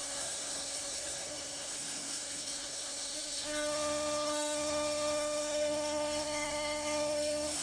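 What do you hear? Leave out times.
CNC router spindle whining steadily as its bit carves circular grooves into a solid wood panel, with a hiss from the cut.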